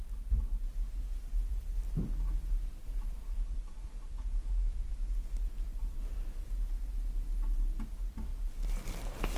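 Bristle brush dabbing and stroking oil paint onto canvas, faint against a steady low hum, with a louder burst of rustling near the end.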